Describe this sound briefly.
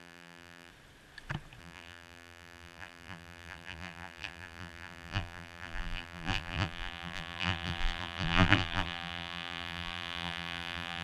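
Bicycle ride noise on a city road picked up by a GoPro.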